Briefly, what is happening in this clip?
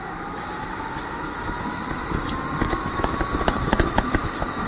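Rental go-kart heard from on board while racing: a steady motor whine that wavers with speed through the corners.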